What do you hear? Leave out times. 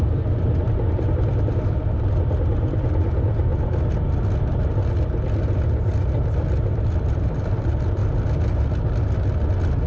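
Light single-engine aircraft's piston engine and propeller running steadily as the plane rolls out along the runway, heard from inside the cockpit.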